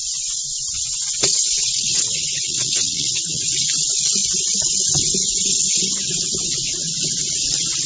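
Kitchen tap turned on about a second in, its stream running into a stainless-steel sink and over a hand. Behind it is the steady hiss of beef patties frying in a cast-iron pan.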